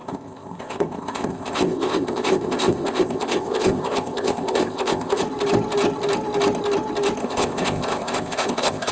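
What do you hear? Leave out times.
Singer electric sewing machine stitching lace trim onto heavy cardstock.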